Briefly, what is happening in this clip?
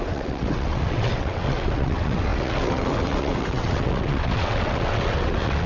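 Sea surf surging and breaking against shoreline rocks, with heavy wind buffeting the microphone.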